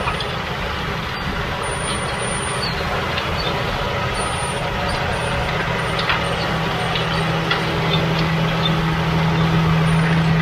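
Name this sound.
tractor engine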